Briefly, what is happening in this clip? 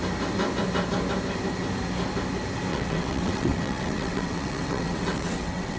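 Sani-Tech 20 HP auger compactor running steadily with a constant hum while its auger screw draws in and crushes cardboard, with irregular cracks and creaks.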